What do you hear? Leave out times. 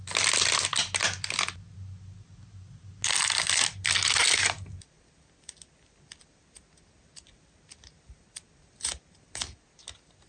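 A craft kit being unpacked and handled.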